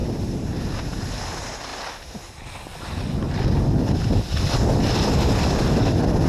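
Wind rumbling over the camera microphone while skiing downhill, with skis hissing over the snow. It dies down about two seconds in, then builds back up.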